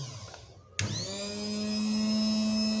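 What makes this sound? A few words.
grass trimmer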